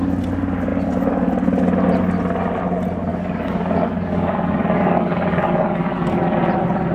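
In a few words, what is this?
engine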